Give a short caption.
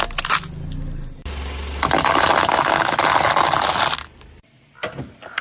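A car tyre rolling over and crushing things on asphalt.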